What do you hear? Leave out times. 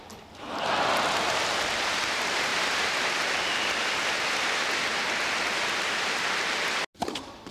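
Tennis rally on an indoor carpet court.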